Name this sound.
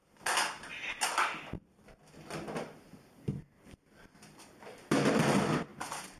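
handling noise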